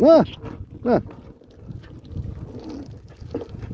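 Boiling water poured from a kettle onto a wire-mesh cage trap, a fairly quiet, steady splashing that follows two short voice-like calls in the first second or so.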